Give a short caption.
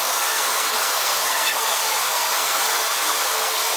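Ryobi trim router running steadily as it is guided around a template jig, cutting the fin-box slot into a surfboard blank.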